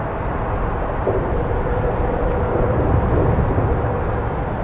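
Steady low rumble of traffic crossing the highway bridge overhead, with a faint steady hum and a slight swell about three seconds in.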